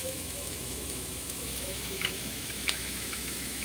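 Hot frying oil sizzling faintly in a pan as fried mackerel is lifted out with metal tongs, with three sharp clicks of the tongs, the first the loudest.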